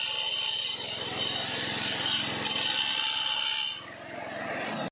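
Electric angle grinder with a cutting disc running through ceramic tile: a steady high whine over a grinding rasp. It eases off about four seconds in and cuts off suddenly near the end.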